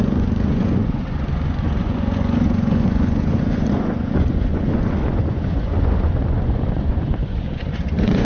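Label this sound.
motorcycle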